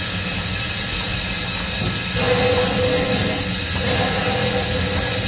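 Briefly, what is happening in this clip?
O gauge model steam tank engine and coaches running along the layout's track: a low rumble of motor and wheels under a steady hiss.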